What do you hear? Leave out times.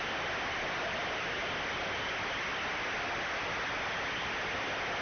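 Large football stadium crowd cheering, a steady loud wash of noise with no breaks, so hot on the recording that it sounds like static.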